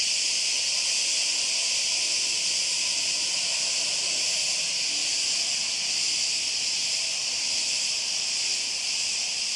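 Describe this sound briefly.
Dense chorus of cicadas, a steady high-pitched buzz that runs unbroken.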